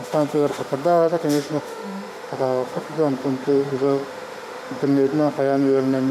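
Only speech: a man talking in short phrases, with a faint steady hum underneath.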